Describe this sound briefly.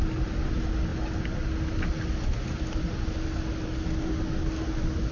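City street ambience: road traffic running past.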